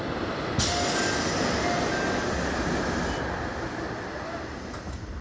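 Rail noise at a station: a steady rumble of a freight train passing on a nearby track. About half a second in, a sudden loud hiss starts and cuts off abruptly a couple of seconds later, with a few short squealing tones.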